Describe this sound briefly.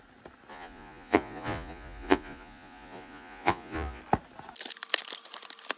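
Hands opening and handling a cardboard figure box with a clear plastic insert: crinkling, rustling and tearing of card and plastic, with many irregular sharp clicks and snaps.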